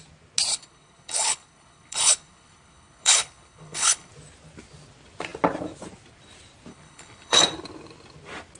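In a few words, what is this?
hand file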